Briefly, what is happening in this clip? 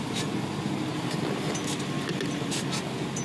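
Isuzu NPR 4WD truck's diesel engine running at low, slowly drifting revs while driving, with frequent small clicks and rattles from the truck bumping along.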